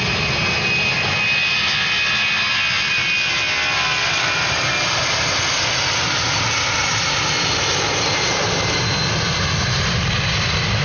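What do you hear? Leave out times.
Boeing 757's twin turbofan engines at takeoff thrust: a loud, steady jet noise with a high whine.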